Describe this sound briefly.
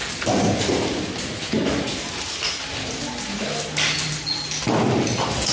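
Nunchaku being swung and caught in wrist-roll practice: a few scattered knocks.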